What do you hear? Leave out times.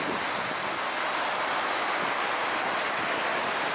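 Steady city-street noise: a continuous hiss of passing road traffic.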